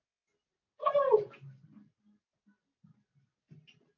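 A short, high-pitched "woo" whoop of exertion about a second in, falling in pitch. Faint soft taps of a soccer ball being worked back and forth by the feet run underneath.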